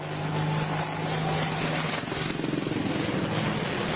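Helicopter rotor and engine noise, loud and steady, with a steady low hum through the first half.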